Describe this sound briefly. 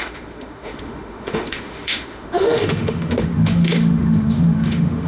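Hard plastic toy cars and track pieces clicking and clattering as they are handled and set down.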